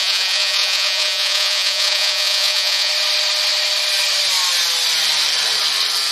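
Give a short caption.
Handheld electric power tool running hard against a bus panel.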